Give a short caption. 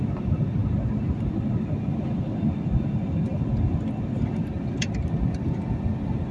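Steady low rumble of an airliner's cabin in flight, engine and airflow noise heard from a window seat.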